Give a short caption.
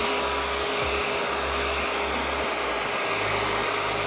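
Hoover ONEPWR cordless wet/dry vacuum running as a blower, air forced out of its exhaust port through the hose and utility nozzle: a steady rush of air over a constant motor tone.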